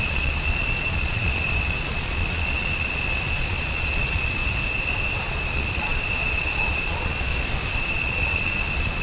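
Crickets chirping in a continuous high trill that holds one steady pitch throughout, over a steady hiss of rain and a low rumble.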